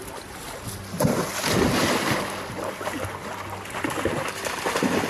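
A small dog splashing as it wades and runs through a shallow, fast-flowing stream, with a sharp splash about a second in and repeated splashes after it, over the steady rush of the water.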